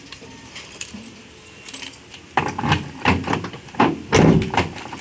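Metal clicks and clacks from the rear tailgate handle and lock of a Toyota Hiace Grandia van as it is worked with a wire to open it without the key. A quick run of sharp clicks starts about halfway through, the loudest clack near the end.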